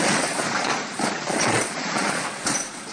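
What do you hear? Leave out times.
Fabric rustling and soft knocks as bags are rummaged through in an open suitcase and a backpack is pulled out.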